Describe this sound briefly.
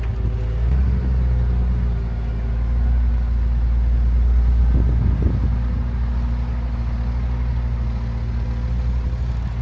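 Diesel engines of a Case wheel loader and a farm tractor running under load and revving as the loader tows the tractor and its feed mixer wagon on a rope. The tractor is stuck with no traction on compacted snow.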